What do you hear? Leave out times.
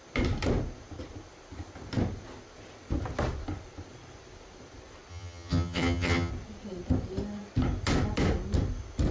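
Hammer striking wood.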